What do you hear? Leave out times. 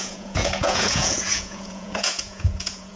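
Handling noise: irregular knocks, taps and rustles as hands move the probe cable and a paper sheet about a workbench. A steady faint hum runs underneath.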